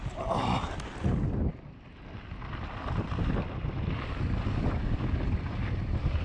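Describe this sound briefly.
Wind buffeting the action camera's microphone as a downhill mountain bike runs fast down a loose gravel trail, with the tyres crunching and rattling over stones.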